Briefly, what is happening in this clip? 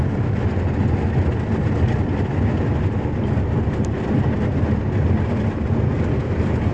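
Thin sea ice, about half an inch thick, breaking, crackling and grinding along a small boat's hull as the boat plows through it, over the boat's engine. A loud, steady, rattling noise.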